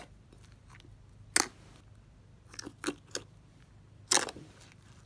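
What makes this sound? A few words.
slime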